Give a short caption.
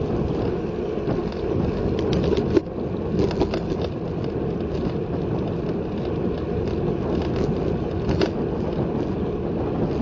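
Wind rushing over the microphone of a handlebar-mounted camera on a road bike riding at about 30–37 km/h, with tyre noise on the tarmac underneath. A few short knocks stand out along the way.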